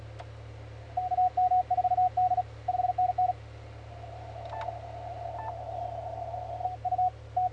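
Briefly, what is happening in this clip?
Morse code (CW) from a ham radio transceiver, a single tone keyed on and off. Stretches of a weaker signal in receiver hiss, the other station heard, alternate with stretches of a loud, clean keyed tone, which is the operator's own transmission sent from the keyer and heard as sidetone. There is a low hum underneath.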